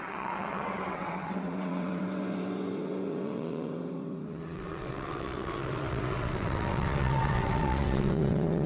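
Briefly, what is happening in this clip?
Austin A30 rally car's engine revving hard at speed, its pitch climbing again and again and dropping back at each gear change or pass.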